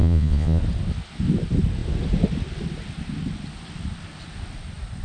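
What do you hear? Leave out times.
Wind buffeting the microphone in uneven gusts.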